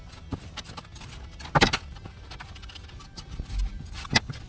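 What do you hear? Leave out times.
Irregular light clicks, taps and knocks of small model-building parts being handled and set down on a workbench.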